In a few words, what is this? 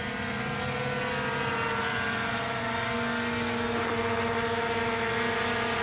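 drone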